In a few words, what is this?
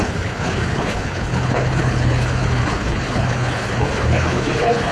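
ambient noise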